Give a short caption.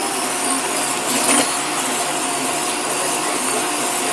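Delta 3D printer running.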